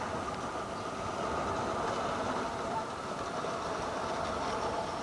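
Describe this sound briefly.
Five-gang reel mower pulled across a lawn, its reels running with a steady whirring clatter.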